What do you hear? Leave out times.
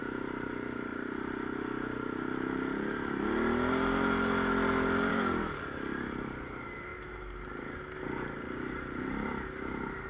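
Side-by-side UTV engine running while driving a dirt trail.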